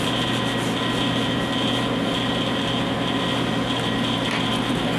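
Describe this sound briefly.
Steady machine hum running throughout, with a pencil scratching along a paper pattern laid on a metal fuel tank.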